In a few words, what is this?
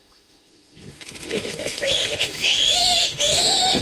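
bird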